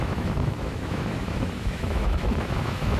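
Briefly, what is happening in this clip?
Rough sea surf breaking and washing up a sandy beach in repeated surges, with wind buffeting the microphone in low rumbling gusts.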